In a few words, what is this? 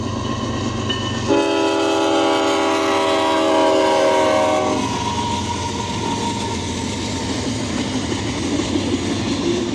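train horn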